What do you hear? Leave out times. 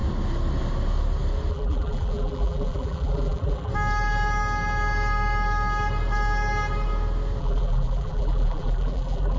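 Steady low rumble of a boat's engines under way, with the churning wake.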